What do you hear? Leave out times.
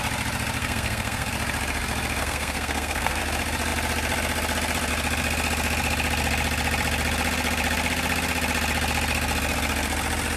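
1996 Yamaha Royal Star Classic XVZ13's 1300 cc V4 engine idling steadily.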